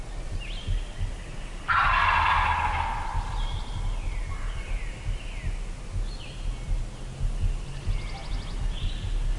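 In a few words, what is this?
wild turkey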